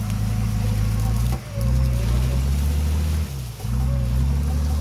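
Nissan Patrol's engine revving hard under load while the 4x4 is bogged in mud and broken ice. There are three surges with brief drops about one and a half and three and a half seconds in.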